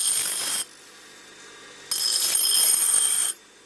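Bench grinder's coarse wheel grinding a forged car-spring steel blade, rough-grinding off the hammer marks. There are two high-pitched ringing grinding passes, one just under a second long at the start and one of about a second and a half starting about two seconds in. The grinder runs more quietly between them.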